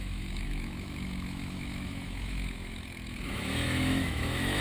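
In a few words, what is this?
ATV engine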